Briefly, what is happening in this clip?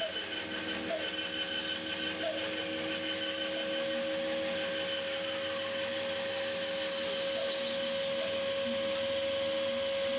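Electric bandsaw running, its blade cutting wood, with a steady motor whine.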